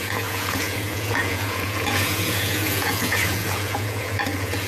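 Raw mutton pieces and onions sizzling in hot oil in a pressure cooker while a steel ladle stirs them, with a few sharp clinks and scrapes of the ladle against the pot.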